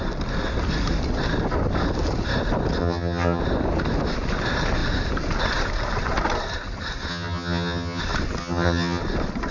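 Enduro mountain bike descending a forest trail at race speed: wind rushing over the onboard microphone, tyres rumbling over dirt and roots, and the chain and frame rattling. It turns a little quieter about six and a half seconds in.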